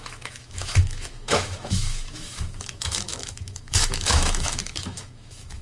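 A foil trading-card pack wrapper crinkling and being torn open by hand, in several short rustling bursts, the loudest about four seconds in.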